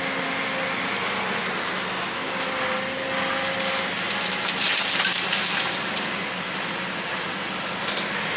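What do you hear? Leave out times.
Excavator running at a work site, a steady engine hum overlaid by swells of loud rushing hiss.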